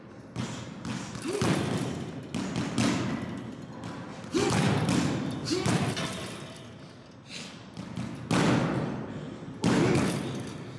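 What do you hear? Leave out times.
Boxing gloves hitting punching bags.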